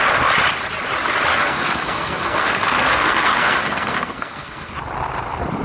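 Wind buffeting the phone's microphone on a moving motor scooter, an uneven rushing noise that rises and falls, easing a little near the end.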